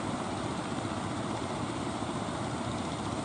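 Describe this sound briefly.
Engines of wooden fishing boats running steadily as they motor in through the swell, over a constant wash of sea noise.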